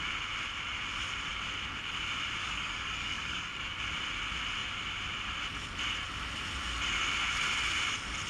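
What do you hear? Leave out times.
Wind rushing over the microphone of a camera on a moving motorcycle, over the steady rumble of a Yamaha Super Ténéré's parallel-twin engine and its tyres on a dirt road.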